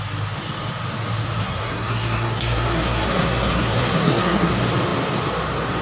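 A passing vehicle: a steady rumble of engine and road noise that builds through the middle and eases off near the end. A single light clink of dishes about two and a half seconds in.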